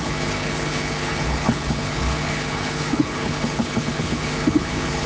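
Steady electrical hum made of several steady tones over a faint hiss, with a few faint small clicks scattered through.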